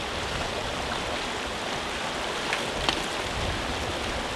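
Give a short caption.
Steady rush of water pouring down a wooden flume into a pool and churning in a foaming whirlpool: a natural 'washing machine' used for laundry.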